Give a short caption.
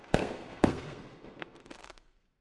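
Fireworks display: aerial shells going off in rapid, dense volleys of bangs and crackling, in several stretches that stop and start abruptly.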